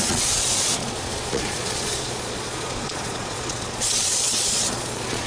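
Aerosol spray can hissing in two bursts onto slabs of polenta: one ends about a second in, and a shorter one comes about four seconds in.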